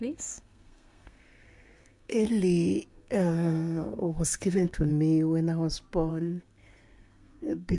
Trained as a nurse, and a leprosy controller in her district, Mrs Kalichi didn’t have plans leaving her job and ordinary family life. The male folk among the royal family refused to take up the vacant position of the chief... Eli Mwiinga Namazuminana Kalichi became Chiefteness Mwenda of Chikankata in 2006. In this interview, she unravels for us why she took the step that her brothers refused, and what it meant for her life to take up the traditional leadership position as a woman, and become the first ever Chiefteness in Southern Province… Today, Chiefteness Mwenda is i.a. Deputy Chair of the house of Chiefs...
Southern Province, Zambia, 4 September 2018